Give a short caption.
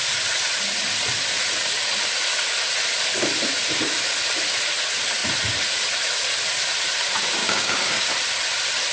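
Bean sprouts sizzling as they are stir-fried in a hot aluminium wok, with a metal spatula scraping through them and a few sharper knocks of the spatula against the pan.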